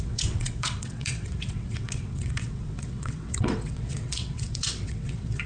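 Sticky, runny homemade shampoo slime clinging to a hand, making scattered small wet clicks as the fingers spread and close, with a louder knock about three and a half seconds in.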